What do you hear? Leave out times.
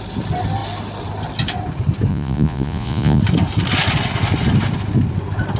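JCB 3DX backhoe loader's diesel engine running steadily while its backhoe bucket digs into a pile of stone chips and lifts them, the gravel clattering and rattling against the steel bucket.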